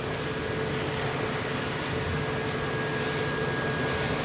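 Engines of a small warship running steadily on the water: an even low rumble with a constant droning whine over it.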